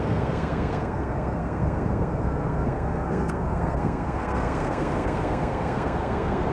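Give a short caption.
Steady road traffic noise of a busy city street, with cars, buses and a double-decker tram moving below.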